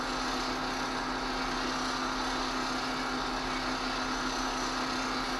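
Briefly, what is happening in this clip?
Bench grinder running with a steady hum while a steel plane iron is held against its wheel, giving an even grinding hiss. The iron's bevel is being ground until the flat at its edge is nearly gone.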